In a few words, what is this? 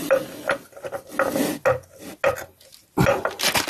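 metal tools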